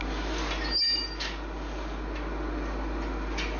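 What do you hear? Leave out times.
Steel go-kart pedal and frame tubing knocked about by hand.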